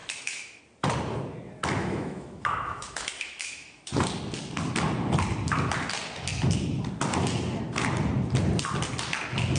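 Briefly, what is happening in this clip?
Group body percussion: bare feet stamping on a wooden dance floor mixed with hand claps and slaps on the body, in a rhythmic pattern of thuds and taps.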